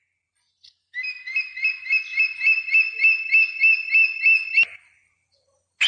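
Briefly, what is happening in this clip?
Bird of prey calling.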